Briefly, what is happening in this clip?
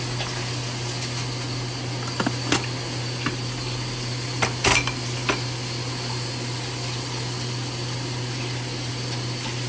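Pressure cooker whistle venting.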